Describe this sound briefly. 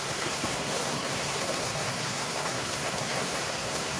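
Shallow mountain stream flowing over rocks and stones: a steady, even hiss of running water.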